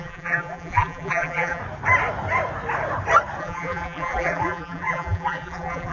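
Several pit bulls barking and yipping in quick, overlapping calls, with a low murmur of crowd voices underneath.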